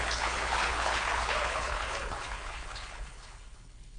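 Applause from a small audience, fading away over a few seconds, with a few faint voices in it.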